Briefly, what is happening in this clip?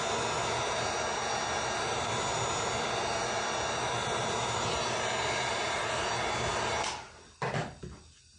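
Handheld electric heat gun blowing steadily while softening a kydex sheet for folding.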